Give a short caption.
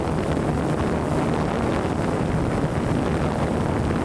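A multirotor drone's motors and propellers heard from its onboard camera: a steady, unbroken hum mixed with wind rush.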